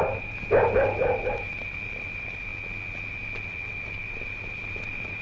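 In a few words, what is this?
dog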